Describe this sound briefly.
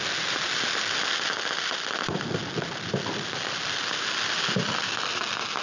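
Aerial fireworks display: dense crackling from bursting shells and stars, punctuated by sharp bangs.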